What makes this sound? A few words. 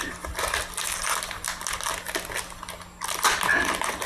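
card pack wrapper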